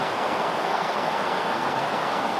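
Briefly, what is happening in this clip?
Steady rushing of a shallow, rocky creek flowing fast over riffles and around stones.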